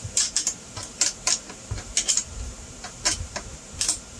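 A metal wrench being worked on a bolt, tightening it: irregular sharp metallic clicks, some coming in quick pairs or threes.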